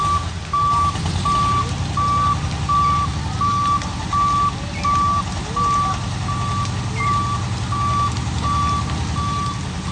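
Reversing beeper sounding a steady train of evenly spaced beeps at one pitch, over the low rumble of the SUV's engine as it backs slowly onto a ferry ramp.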